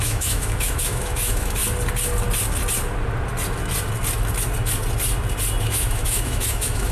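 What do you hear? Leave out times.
Taro root being shredded on a hand grater.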